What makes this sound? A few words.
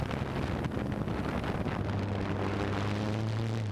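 quadcopter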